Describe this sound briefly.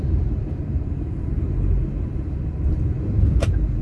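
Steady low rumble of a car's engine and tyres heard from inside the cabin while driving slowly.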